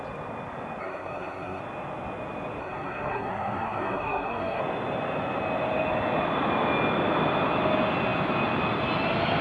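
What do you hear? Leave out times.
A Boeing 777F freighter's two GE90 turbofan engines on landing approach.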